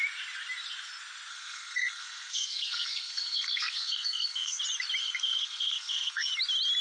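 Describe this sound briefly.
Common blackbird nestlings begging at the nest.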